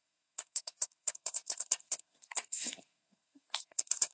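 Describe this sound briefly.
Typing on a computer keyboard.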